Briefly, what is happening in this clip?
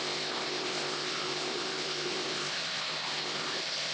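Heavy rain and tyres splashing through floodwater, over the steady drone of a vehicle engine that rises and falls a little in pitch.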